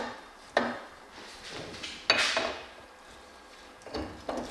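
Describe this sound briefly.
Irregular metal clinks, clicks and short scrapes of bicycle parts being fitted together by hand: a BMX bottom bracket with greased loose steel ball bearings and a crank arm going onto its axle.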